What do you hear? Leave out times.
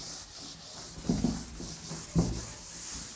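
Pen scratching across paper in irregular strokes.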